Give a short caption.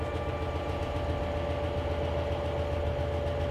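EMD GP9 diesel locomotive's engine running at low throttle as the train crawls past, growing steadily louder as it nears.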